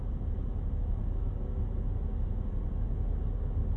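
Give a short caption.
Inside a moving city bus: the steady low rumble of the bus engine and road noise fill the cabin.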